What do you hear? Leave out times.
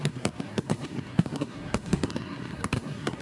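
Fireworks crackle.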